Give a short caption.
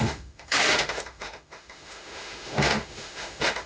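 Handling noise from a steam iron: a few short knocks and clunks as the iron is set down on its stand and picked up again, with cloth rustling between them.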